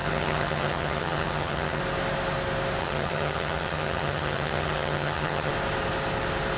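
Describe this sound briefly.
Ropa Maus 5 beet cleaner-loader running steadily, a constant engine note with a steady tone held over it while its loading boom swings.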